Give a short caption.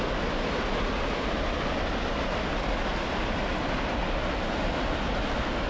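Steady rush of water pouring down a large river waterfall, an even, unbroken noise with a heavy low rumble.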